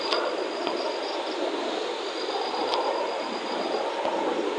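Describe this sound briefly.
Low background hiss with a faint, high, steady whine that fades in and out a few times, and a few soft clicks.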